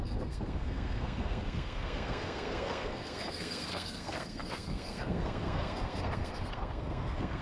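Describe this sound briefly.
Strong wind buffeting the microphone over waves washing against the jetty rocks, a steady rushing noise.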